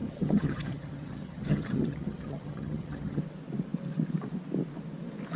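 Water splashing at the boat's side as a hooked smallmouth bass thrashes at the surface while being landed by hand, with wind on the microphone; a sharper splash near the end as the fish is pulled from the water.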